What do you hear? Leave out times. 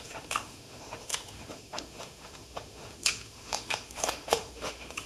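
Close-miked chewing of a handful of rice and dal.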